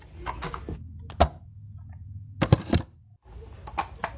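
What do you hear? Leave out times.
Plastic clicks, taps and snaps from handling a CD jewel case and a Sony Discman D-153 portable CD player.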